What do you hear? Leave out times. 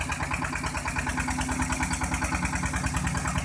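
A fishing boat's engine running steadily, with a fast, even pulse.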